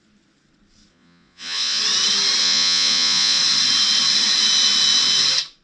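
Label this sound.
cordless drill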